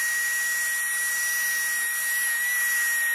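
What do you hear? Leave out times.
Ryobi P713 18-volt cordless handheld vacuum running steadily as its nozzle is worked over a carpeted car floor mat: a high motor whine over an airy hiss, the pitch wavering slightly now and then.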